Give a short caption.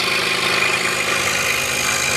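DeWalt scroll saw running steadily, its reciprocating blade cutting a wooden puzzle blank, with a steady motor hum under the hiss of the cut.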